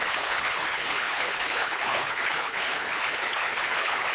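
Studio audience applauding steadily, many people clapping at once.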